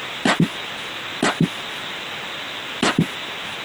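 Computer mouse clicking: three quick double clicks, each two sharp clicks close together, about a second or more apart, over faint hiss.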